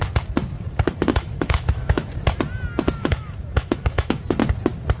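Fireworks display: a rapid, irregular series of sharp bangs and crackles from shells bursting, several a second.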